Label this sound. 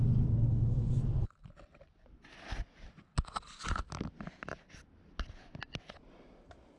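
truck engine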